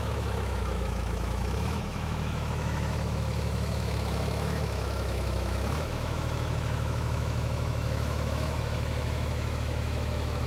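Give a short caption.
Sonalika DI 47 RX tractor's diesel engine running steadily under load while driving a Shaktiman gear-drive rotavator that churns the soil.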